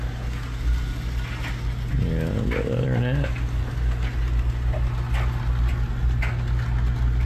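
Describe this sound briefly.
N scale model train running on layout track, a small diesel-type locomotive pulling boxcars. It gives a steady low hum with scattered light clicks.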